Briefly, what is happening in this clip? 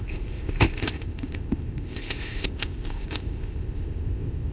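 Trading card being slid into a soft plastic sleeve and a hard plastic card holder.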